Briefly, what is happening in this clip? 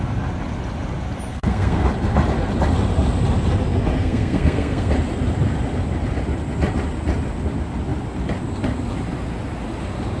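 Electric trams running on street rails among car traffic, with the steady noise of wheels and motors.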